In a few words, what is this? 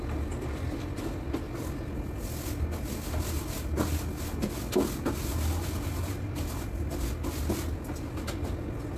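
paint pad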